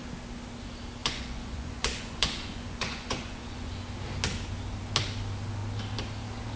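Torque wrench clicking as the follower guide bolts on a Detroit Diesel 2-53 cylinder head are torqued: about ten sharp, irregularly spaced clicks over a faint low hum.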